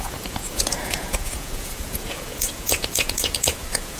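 Small hard beads handled in the fingers close to the microphone: faint handling noise, then a quick run of about seven sharp clicks about two and a half seconds in.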